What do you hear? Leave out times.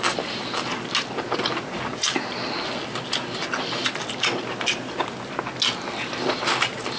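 Close-miked biting and chewing of corn on the cob.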